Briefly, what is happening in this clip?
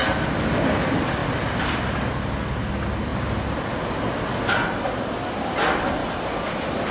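Ship launch: a continuous rumbling rush with scattered clanks and knocks.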